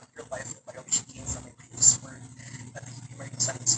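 A man speaking, heard over a video-call connection, with a steady low hum beneath.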